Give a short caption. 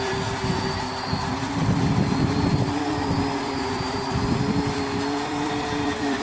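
Home-built quadcopter's electric motors and propellers buzzing in flight: a steady hum whose pitch wavers slightly as the motors adjust.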